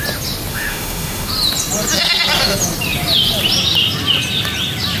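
One short, quavering bleat about two seconds in, with small birds chirping around it.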